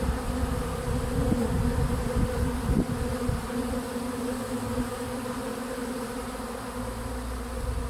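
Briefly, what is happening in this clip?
A honey bee swarm buzzing in a dense, steady drone as it settles into a hive.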